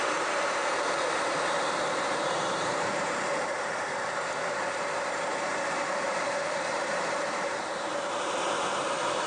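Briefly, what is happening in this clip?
Steady drone of a helicopter's engine and rotors heard from aboard, with a constant hum that does not change.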